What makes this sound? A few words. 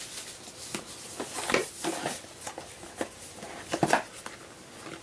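plastic wrap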